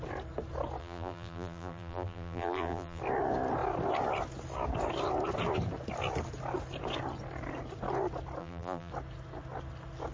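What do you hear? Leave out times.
A group of meerkats growling and chattering in irregular bursts while they feed on watermelon.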